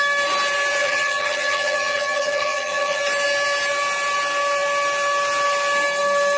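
A mini CNC router's 800 W spindle runs with a steady whine on fixed pitches while its bit mills a wooden board, over an even hiss of the cut.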